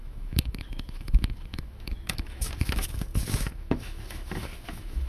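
Handling noise close to the microphone: a run of irregular clicks, knocks and short scrapes as a hand works at the webcam or computer, with one louder knock about a second in.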